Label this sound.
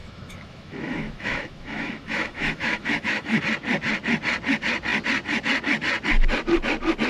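hand saw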